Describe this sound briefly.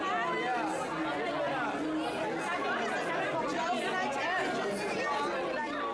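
Crowd chatter: many people talking over each other at once, at a steady level.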